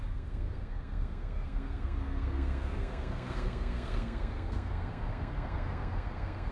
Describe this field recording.
Walking through the market, Walking in a small alley, Traditional small market